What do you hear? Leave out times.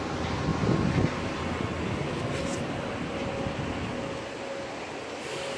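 Steady background noise of a metro station.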